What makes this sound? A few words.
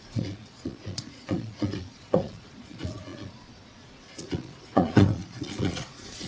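dog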